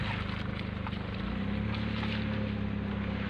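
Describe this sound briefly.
A vehicle engine running steadily as it drives along, with wind rushing over the microphone.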